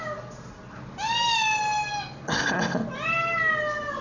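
Domestic cats meowing for food: a long meow about a second in, a short cry just after, and another long meow near the end.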